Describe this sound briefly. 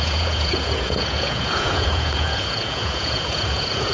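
Night insects chirring steadily on two high pitches, over a low rumble, with a few faint taps.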